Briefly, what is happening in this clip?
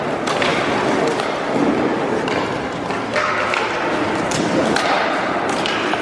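Inline hockey skates rolling on the rink floor, a steady wheel rumble, with several sharp clacks of sticks striking the puck.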